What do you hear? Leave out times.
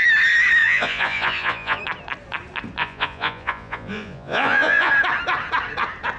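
A man laughing hard in quick repeated "ha" pulses.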